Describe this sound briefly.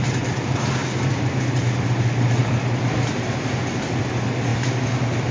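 Steady low hum with an even rush of air from a supermarket's open-front refrigerated display cases.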